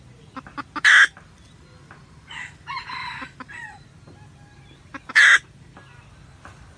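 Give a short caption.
Red junglefowl hen cackling.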